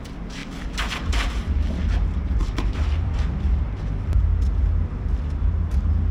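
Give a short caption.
Tennis rally on a clay court: a scatter of short sharp pops from racket strikes and ball bounces.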